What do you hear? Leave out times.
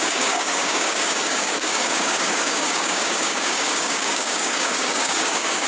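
Wood fire burning under whole fish grilling on a wire grill: a steady sizzling hiss with a few sharp crackling pops from the burning wood.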